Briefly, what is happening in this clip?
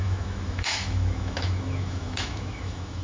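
White plastic back cover of a Samsung Galaxy Tab 3 10.1 being pressed onto the tablet: sharp plastic snaps as its clips click into place one at a time, irregularly.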